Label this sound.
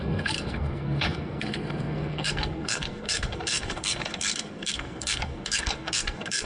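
ratchet wrench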